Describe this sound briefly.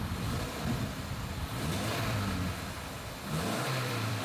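Exhaust of a 2024 Subaru Crosstrek Wilderness's 2.5-litre flat-four engine, revved repeatedly while the car stands still, the pitch rising and falling with each blip.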